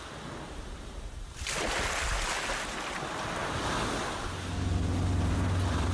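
Sea waves washing with wind, swelling into a louder rush about two seconds in. About halfway through, a boat engine's steady low drone comes in and grows louder.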